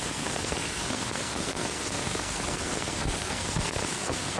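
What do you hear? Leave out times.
Steady hiss of an old 1940 film soundtrack.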